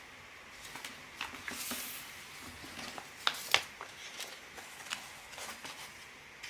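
Cross-stitch kit packets and paper charts rustling and tapping as they are handled and laid on a table, with two sharp taps about three and a half seconds in.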